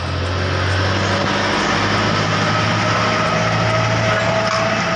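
A motor vehicle's engine running, a steady low hum with a faint higher tone, swelling over the first second and easing off near the end.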